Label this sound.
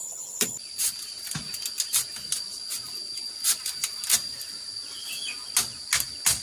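bamboo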